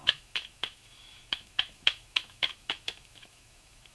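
A tarot deck being shuffled by hand: a steady run of sharp card slaps, about three or four a second, that stops shortly before the end.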